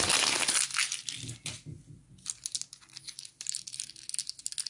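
Close-up crinkling and rustling of a small paper instruction leaflet being handled, loudest in the first second, then lighter scattered rustles and small clicks as a little plastic toy figure is handled.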